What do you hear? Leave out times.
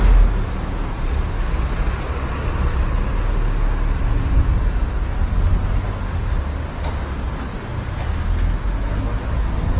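Street and station ambience: passing road vehicles over a steady, swelling low rumble.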